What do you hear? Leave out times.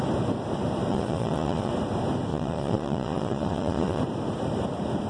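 Steady road noise inside a vehicle's cabin at highway speed: tyres on pavement and wind against the vehicle, an even noise with no distinct events.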